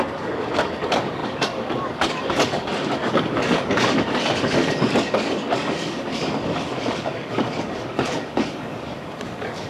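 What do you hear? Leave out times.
Narrow-gauge steam train of the Talyllyn Railway running slowly, heard from aboard, its wheels clicking over the rail joints.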